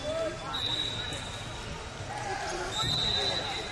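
Referee whistles blowing in a large wrestling hall: one steady, shrill blast about a second in and a longer one near the end, over the chatter of voices in the hall. A dull thud comes about three seconds in.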